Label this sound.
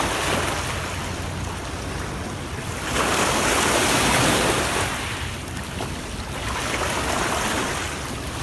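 lake waves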